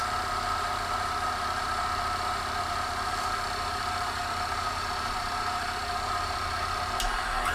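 KitchenAid stand mixer's motor driving a metal meat-grinder attachment, running with a steady whine over a low hum. Near the end a click is heard and the whine steps up in pitch as the speed lever is moved.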